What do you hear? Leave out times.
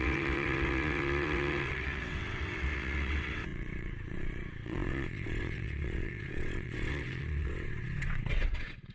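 A pit bike's single-cylinder four-stroke engine heard up close from the bike itself, the revs rising and falling through the gears.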